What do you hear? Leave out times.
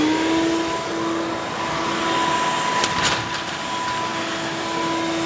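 Wet/dry shop vacuum switched on.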